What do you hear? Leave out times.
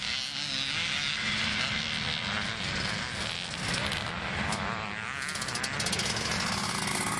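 Vintage motocross motorcycles racing, their engines revving up and down as riders accelerate and back off, several bikes at once.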